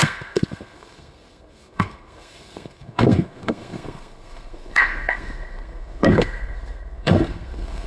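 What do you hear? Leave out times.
Axe splitting firewood logs on a wooden chopping stump.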